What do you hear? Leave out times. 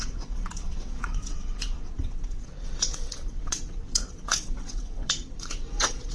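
A person chewing chicken close to the microphone: a steady run of short clicking mouth sounds.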